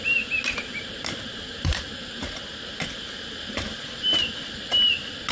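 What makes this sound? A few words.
bird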